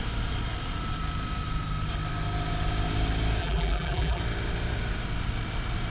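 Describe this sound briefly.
BMW R1150GS Adventure's boxer-twin engine running under way at road speed, mixed with steady wind rush on the bike-mounted microphone.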